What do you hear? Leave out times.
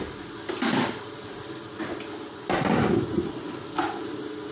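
Kitchenware clattering: a few sharp knocks and clinks of pots and utensils, with a brief rustling stretch early on.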